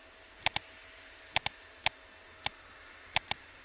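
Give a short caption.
Computer mouse clicking: about ten sharp clicks at uneven intervals, several in quick pairs.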